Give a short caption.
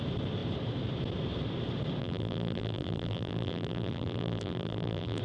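Embraer E-Jet's twin GE CF34 turbofans at takeoff thrust, heard from inside the cabin during the takeoff roll: a loud, steady deep rumble with a high fan whine on top.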